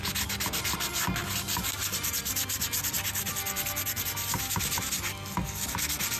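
Sandpaper rubbed by hand in quick back-and-forth strokes over a steel Magura MDR-P bicycle disc brake rotor, with a few sharper scrapes along the way. The rotor's braking surface is being lightly scuffed to remove contamination, so it will not re-glaze the cleaned brake pads.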